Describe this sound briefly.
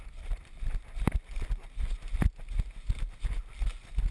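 A person running through forest undergrowth with a body-worn camera: regular heavy footfalls on leaf litter and brush, with the camera and gear bumping and rubbing against the microphone.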